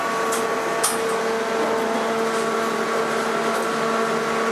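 Steady mechanical hum of a die-casting machine, with two light clicks about half a second and a second in.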